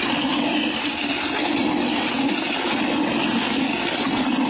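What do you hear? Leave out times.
Hand milking a cow: milk squirting from the teats in thin streams into a plastic bucket, over a steady hiss.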